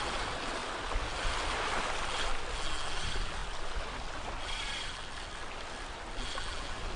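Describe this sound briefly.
Waves washing against jetty rocks.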